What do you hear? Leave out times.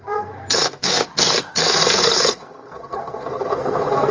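Pneumatic impact wrench fired in four short bursts, tightening a lawn mower's blade bolt.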